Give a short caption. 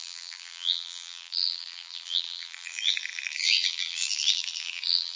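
Small birds chirping and trilling in a busy, continuous chorus of high, quick notes.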